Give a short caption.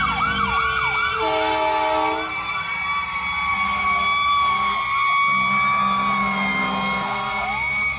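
Sirens of several passing fire trucks sounding together: long wails that wind slowly up and down, overlapped by fast up-and-down yelps, over the rumble of the trucks' engines.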